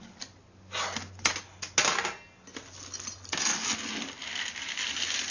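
Dry dog kibble clinking and rattling against a bowl as it is scooped and poured: a few scattered clinks, then a longer, denser rattle from about three and a half seconds in.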